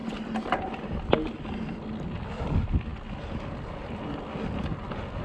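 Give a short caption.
Mountain bike rolling over rough trail: steady tyre noise and rattle, broken by several sharp clacks and knocks as the bike hits rocks.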